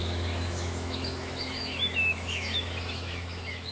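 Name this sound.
birds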